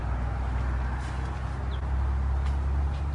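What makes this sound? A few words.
hum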